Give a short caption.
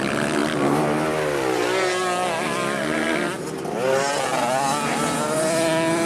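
Several racing dirt-bike engines revving hard, their pitch climbing and dropping again and again as the riders work the throttle through the corners and bumps.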